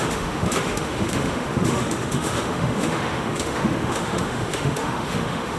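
Horse's hoofbeats on soft arena dirt at a lope, a steady run of dull strikes.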